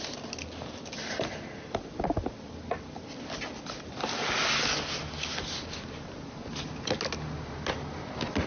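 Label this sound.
pen and paper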